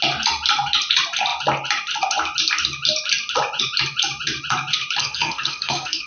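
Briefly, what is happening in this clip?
A steady hissing crackle made of dense, rapid ticks, mostly high-pitched, like running water or sizzling.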